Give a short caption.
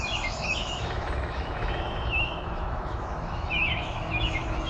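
Dawn chorus of many songbirds chirping and singing steadily, over a low, even rumble.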